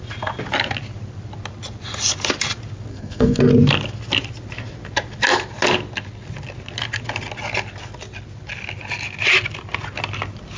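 A small cardboard retail box being opened by hand: quiet tearing and scraping of its flaps, with a few sharp clicks.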